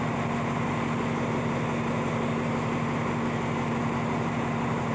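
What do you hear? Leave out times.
Diesel engine of a stationary passenger train running at idle: a steady, even hum at one constant pitch.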